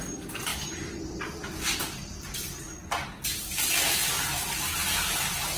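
A few footsteps, then water pouring out of a full plastic five-gallon bucket onto a concrete driveway, a steady rushing splash starting a little under three and a half seconds in.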